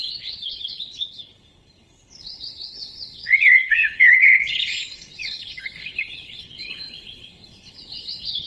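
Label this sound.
bird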